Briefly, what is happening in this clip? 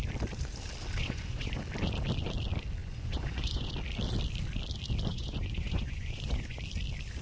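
Wind buffeting an action camera's microphone on a mountain bike riding downhill over a dirt and gravel trail, with tyre noise and many small knocks and rattles from the bike over bumps.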